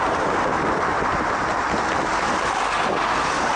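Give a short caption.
Class 50 diesel locomotive with its English Electric 16-cylinder engine working as it approaches, heard through steady wind noise on the microphone.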